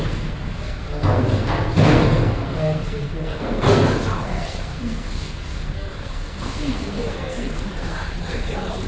Zhudong Station, Zhudong Township - In the station hall
In the station hall
Hsinchu County, Taiwan, 17 January 2017